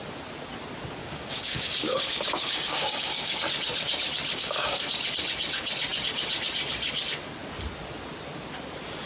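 Palms rubbed briskly together, a fast dry swishing of about seven strokes a second that starts about one and a half seconds in and stops abruptly about six seconds later. The rubbing warms the hands for cupping over the eyes in a palming exercise.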